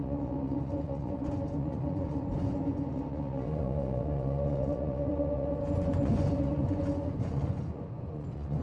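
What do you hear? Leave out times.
MAN SL202 CNG city bus under way at a steady speed.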